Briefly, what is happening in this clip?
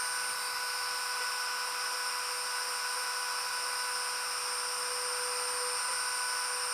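Handheld rotary tool running at steady high speed, a constant whine, as its spinning tip of 2.85 mm PLA filament is rubbed against PLA 3D-printed parts to melt and friction-weld them.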